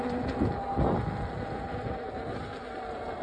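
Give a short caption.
A steady mechanical drone with a few held, slightly wavering tones over low rumbling noise, like a small motor running.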